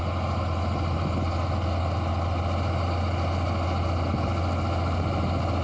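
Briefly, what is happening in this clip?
Tractor diesel engine running steadily, a constant low drone.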